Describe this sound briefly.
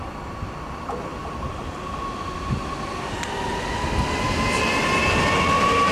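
Red DB electric locomotive passing through a station.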